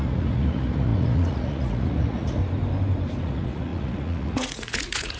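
Steady low rumble of distant city traffic with a light hiss over it. About four and a half seconds in it cuts off suddenly, and a few sharp clicks and rustles follow.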